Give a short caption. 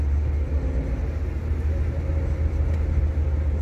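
Car driving on the road: a steady low rumble of engine and tyres.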